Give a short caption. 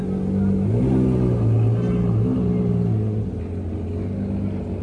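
Ferrari 812's V12 running at low speed as the car crawls past, with several short rises in revs.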